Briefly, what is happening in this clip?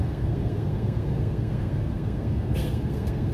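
Cabin noise of an Embraer E175 taxiing: a steady hum from its General Electric CF34 turbofan engines over a low rumble, with a faint steady whine on top.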